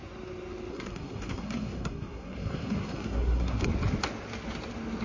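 Forklift engine running, getting louder about three seconds in, with a few sharp metallic knocks.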